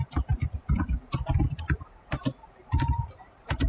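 Typing on a computer keyboard: quick, irregular runs of keystrokes with a short pause a little past the middle.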